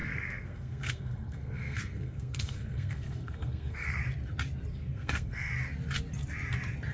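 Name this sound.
bird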